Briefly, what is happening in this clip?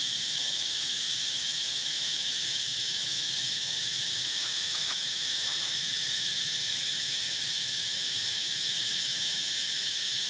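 Insect chorus: a steady, high-pitched drone.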